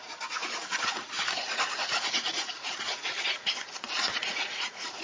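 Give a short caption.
Glue being rubbed onto the back of a piece of patterned craft paper.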